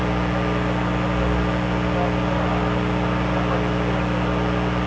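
A steady low hum made of several even tones, unchanging throughout, over a faint hiss.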